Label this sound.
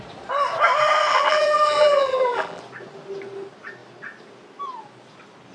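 rooster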